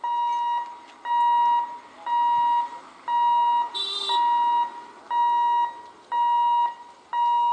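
Railway level-crossing warning buzzer sounding a steady beep at one pitch, about one half-second beep every second, the signal that the gate is closed for an approaching train. A short higher-pitched sound cuts in about four seconds in.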